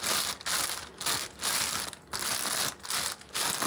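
Thin plastic bag crinkling and rustling in irregular bursts as hands knead and squeeze soft dough inside it.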